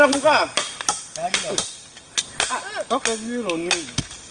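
Machete chopping through green wooden sticks: a series of sharp, irregularly spaced cuts, with voices between the strokes.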